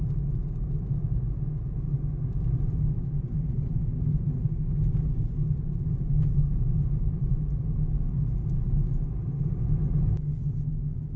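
Steady low rumble of a car driving on a road, tyre and engine noise heard inside the cabin.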